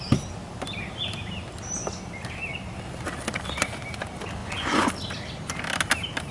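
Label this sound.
birds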